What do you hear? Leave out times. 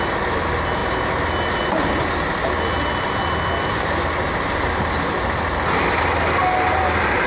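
GWR Class 165 Networker Turbo diesel multiple unit idling at a platform, its underfloor diesel engines giving a steady low throb.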